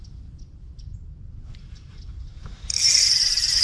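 A spinning fishing reel whirring loudly and steadily, starting suddenly about three seconds in, after a low rumble with a few faint ticks.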